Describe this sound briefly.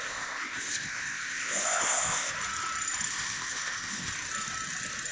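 Steady industrial noise of a working steel plant bay.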